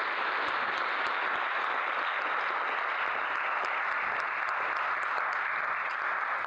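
Audience applauding steadily in a church sanctuary, the clapping dying away near the end.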